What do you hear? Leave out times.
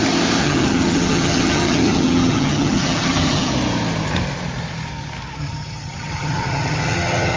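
An off-road 4x4's engine revving hard, rising and falling several times as it tries to climb out of an obstacle. The commentator blames its struggle on overinflated tyres that don't grip.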